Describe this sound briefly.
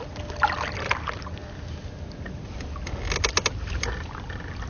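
Small flat-bottomed boat moving slowly through calm water, with water lapping at the hull and occasional splashes and knocks over a low steady rumble.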